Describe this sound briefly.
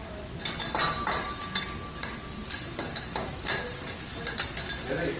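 Lobster tail and garlic chips sizzling on a steel teppanyaki griddle, with the chef's metal spatulas scraping and clicking against the plate many times, a few strikes ringing briefly.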